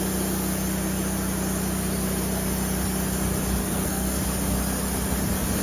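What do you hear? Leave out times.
Homemade band sawmill running with a steady drone and a loud hiss.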